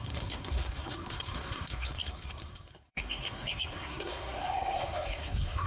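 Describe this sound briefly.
Domestic ducklings peeping while pecking feed from a metal bowl, their beaks tapping the metal in quick irregular clicks over a low rumble.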